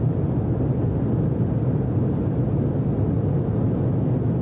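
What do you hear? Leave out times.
Steady, low rush of cabin noise in an Embraer E190 twin-jet airliner in flight: engine and airflow noise heard from a seat inside the cabin, even and unbroken.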